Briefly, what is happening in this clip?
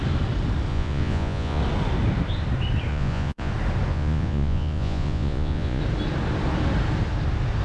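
Steady traffic and road noise heard from a moving vehicle on a city street, dominated by a low rumble.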